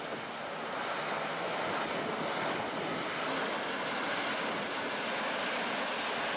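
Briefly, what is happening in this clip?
Steady rushing noise of heavy-haul trucks towing oversize loads driving past, with no clear engine note.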